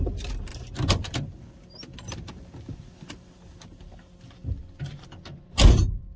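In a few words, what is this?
vehicle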